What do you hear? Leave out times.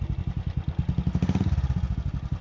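Royal Enfield Classic 350's single-cylinder engine through a Vardenchi Retro aftermarket silencer.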